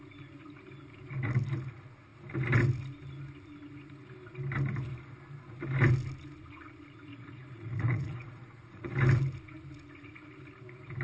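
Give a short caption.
Quad sculling shell being rowed.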